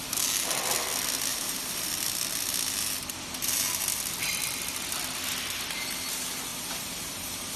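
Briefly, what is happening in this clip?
Robotic arc welding: a steady crackling hiss from the welding arc, over a low steady hum.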